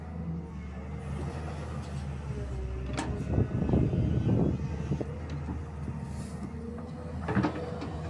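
SANY crawler excavator's diesel engine running under load, with a wavering hydraulic whine over the steady engine note. Clanks and knocks from the arm and bucket come in clusters around four seconds in and again near eight to nine seconds.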